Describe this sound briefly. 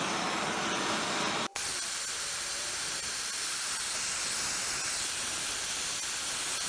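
Handheld gas torch flame hissing steadily as it heats a freshly forged steel saw handle hoop.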